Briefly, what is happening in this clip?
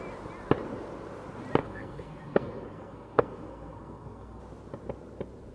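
Distant fireworks shells bursting.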